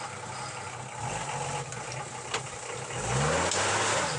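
Off-road 4x4 rig's engine running under load on a steep dirt climb, revved hard about three seconds in and then easing back. The tyres churn the loose dirt during the rev.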